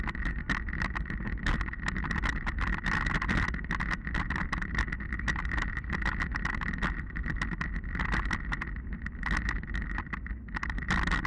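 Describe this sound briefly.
Wind rushing over the microphone of a camera riding along a rough dirt track, with constant rattling and knocking as it jolts over stones and ruts.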